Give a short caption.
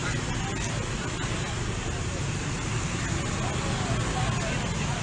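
A string of small motorcycles and scooters riding past, their engines running in a steady mix, with a crowd talking in the background.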